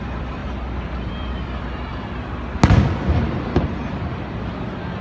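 An aerial firework shell bursting with one sharp, loud bang about two and a half seconds in, followed by a fainter second bang just under a second later.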